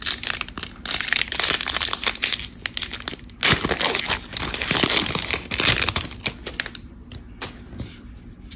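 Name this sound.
card pack wrapper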